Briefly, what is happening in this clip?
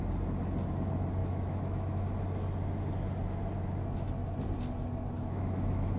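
Setra S 415 NF city bus heard from inside the passenger cabin, its diesel engine running with a steady low drone.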